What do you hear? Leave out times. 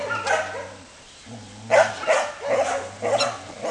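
Four-week-old puppy giving a run of short, high-pitched yips and barks.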